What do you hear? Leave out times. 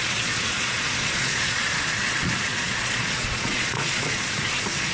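Diced chicken sizzling as it stir-fries in a wok, with a wooden spatula scraping and knocking against the pan at irregular moments.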